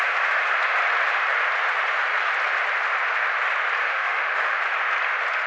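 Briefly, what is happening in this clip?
Congregation applauding in a church.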